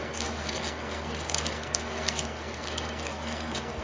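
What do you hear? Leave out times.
Light rustling and scattered small clicks of objects being handled, over a low steady hum.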